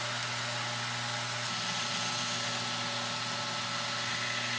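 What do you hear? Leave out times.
Belt grinder motor running steadily, with a hiss of steel on the abrasive belt during several passes as the main bevels of a Damascus knife blade are ground.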